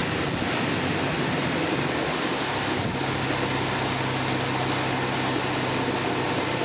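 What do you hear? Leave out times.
Tour boat's engine running steadily under rushing water and wind noise on the microphone.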